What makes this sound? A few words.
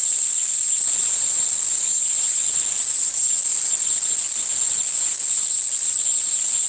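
whine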